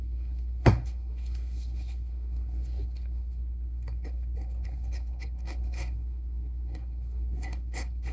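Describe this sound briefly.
Metal pry tool scraping old adhesive off the rim of a Samsung Galaxy Note 9's frame in quick, repeated small strokes.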